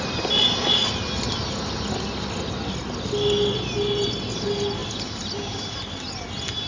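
Open-field ambience with birds calling in short repeated notes over a steady background of insects chirping.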